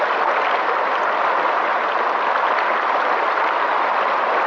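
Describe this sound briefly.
Shallow rocky stream running over stones: a steady rush and babble of water, with small splashes flecking through it.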